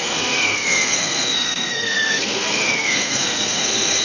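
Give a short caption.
High-speed dental handpiece whining as its diamond bur cuts down a model tooth for a bridge abutment preparation, over a steady hiss of water spray.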